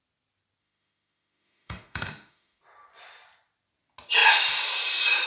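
Two sharp knocks as the plastic base of a talking Napoleon Dynamite figure is set down on a wooden table. A click follows as its red base button is pressed, and the figure's small built-in speaker then plays a loud, breathy, hissy voice clip for about a second and a half.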